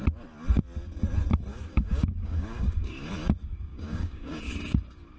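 Dirt bike engine revving up and down repeatedly as the throttle is worked, with short knocks and clatter from the bike over the rough trail.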